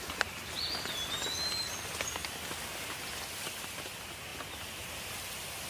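Light rain falling as a soft steady hiss, with a few sharp drips in the first couple of seconds. A bird calls twice over it: a whistled, gliding note about a second in and a short arched note near the end.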